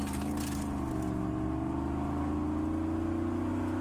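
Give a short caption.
Rally car engine heard from inside the cabin under hard driving.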